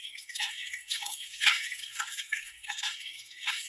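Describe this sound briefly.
Silicone spatula stirring and tossing spaghetti through a creamy egg-yolk and cheese sauce in a stainless steel pan, making wet, sticky crackling and small pops.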